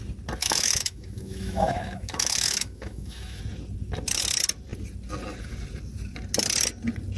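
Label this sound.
ratchet wrench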